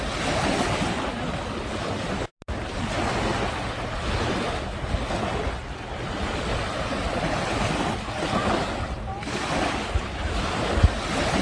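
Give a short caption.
Small waves washing up onto a sandy beach and foaming back.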